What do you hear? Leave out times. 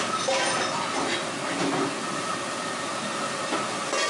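Chef's knife scoring abalone on a plastic cutting board: irregular sharp knocks as the blade meets the board, over a steady background clatter.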